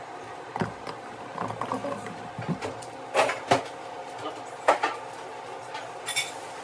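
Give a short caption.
Kitchen handling noises: a metal spoon, dishes and containers clinking and knocking in several separate sharp knocks.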